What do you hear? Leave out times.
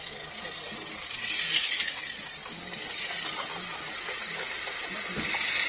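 Small-scale garden railway train running on its track: wheels and wagons clicking and rattling.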